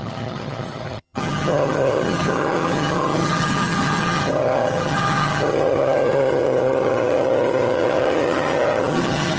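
Lead locomotive of a CSX freight train sounding its multi-chime air horn in several blasts, a short one midway and a long one near the end, over the rumble of the diesel locomotives and their wheels on the rails as the train passes close by. A brief dropout about a second in.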